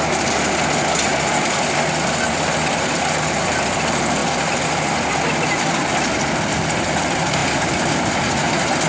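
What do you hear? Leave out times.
An Osaka combine harvester running steadily as it threshes paddy fed by hand into its header: an engine hum with the clatter of the threshing mechanism, without pause.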